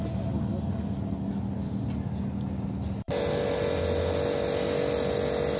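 Outdoor city background: a steady low rumble like distant traffic. It cuts out for an instant about three seconds in, then continues with a steady hum.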